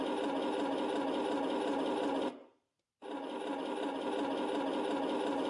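Simulated tank engine running, played by a Henglong RC tank's sound unit through its small speaker. It cuts out suddenly about two and a half seconds in and comes back under a second later, as the engine-sound volume setting is stepped with the transmitter's volume button.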